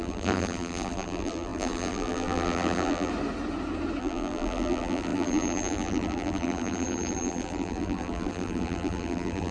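Heil Rapid Rail side-loader garbage truck's engine running steadily as the truck rolls forward and pulls up, with a few brief high brake squeaks a little past the middle.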